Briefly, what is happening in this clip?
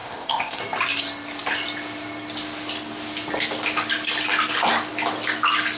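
Water splashing and sloshing in a small plastic tub as a ferret is washed by hand, in irregular splashes that come thick and fast for most of the time.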